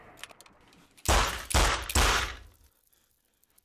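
Three loud, heavy bangs in quick succession, about half a second apart, a little over a second in.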